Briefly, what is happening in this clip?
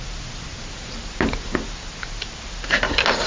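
Hands handling a model rocket's balsa rotor blade and body tube on a cutting mat while a glued balsa wedge is pressed into place.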